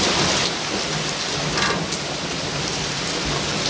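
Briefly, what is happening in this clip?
Heavy thunderstorm rain pouring steadily, with thunder rumbling underneath.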